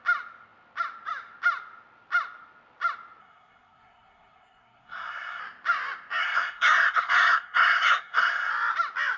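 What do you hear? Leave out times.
Crows cawing in runs of short, quickly repeated caws with short pauses between runs.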